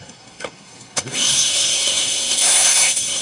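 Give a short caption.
Wooden jig parts and a metal stop block being handled and set on a table saw, with scattered knocks and clicks.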